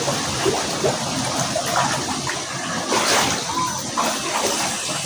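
Water sloshing and splashing in a large plastic tub as a person bathes in it and moves about.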